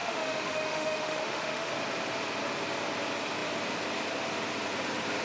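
Steady whooshing hum of a refrigerated drinks display fridge's circulation fan, with its door open and the fan close by.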